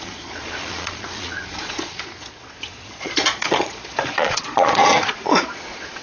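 Stainless steel food bowl clattering and scraping on a wooden floor as a dog eats from it. A few scattered clinks come first, then a busy run of knocks and scrapes around the middle.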